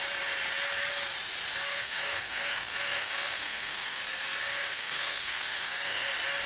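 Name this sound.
wire brush drill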